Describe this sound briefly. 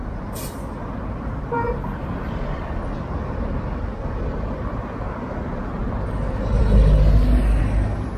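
Road traffic at a wide intersection: motor vehicles, cars and trucks among them, pass one after another.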